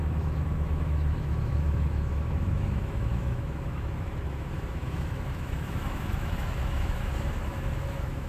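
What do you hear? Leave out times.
Heavy truck's diesel engine pulling a lowboy trailer at low speed.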